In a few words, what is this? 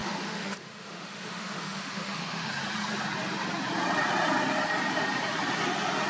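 traffic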